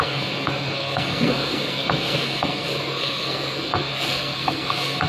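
Soldering iron tip tapping and scraping on the solder joints of a motherboard's underside: faint, irregular light clicks, roughly two a second.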